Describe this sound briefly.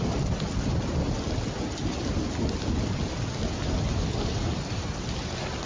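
Steady rain with rolling thunder.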